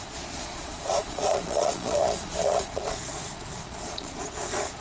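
Pencil drawing on paper over a clipboard: a run of short, faint scratching strokes starting about a second in, with a few lighter strokes near the end.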